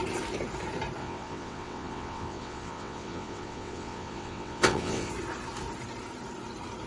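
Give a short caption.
A metal spoon knocking and scraping against a stainless steel pot as chicken pieces are lifted out of gravy, about eight sharp clinks spread out, over the steady sound of the pot simmering on a gas stove.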